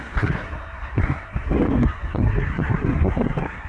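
Irregular low thumps and rumble from the handheld camera's microphone being knocked about, with short distant shouts near the start.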